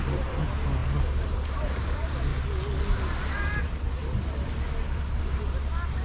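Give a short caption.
Wind blowing on the microphone as a steady low rush, with faint voices of people in the distance.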